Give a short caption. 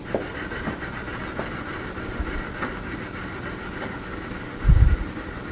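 Mill file stroked across the edge of a curved steel card scraper clamped in a vise.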